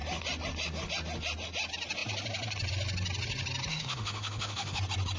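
Hacksaw cutting through a PVC sheet in quick back-and-forth strokes, the strokes coming faster about two seconds in.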